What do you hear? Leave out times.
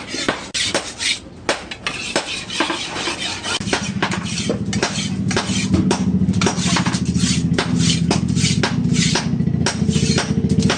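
A curved steel knife blade being sharpened on a whetstone.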